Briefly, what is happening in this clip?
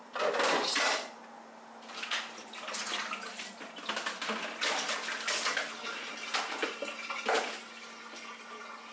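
Dishes being washed by hand in a stainless steel kitchen sink: plates and cutlery clinking and clattering.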